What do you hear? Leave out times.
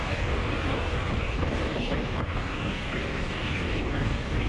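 Wind buffeting the microphone and mountain bike tyres rolling over a dirt singletrack.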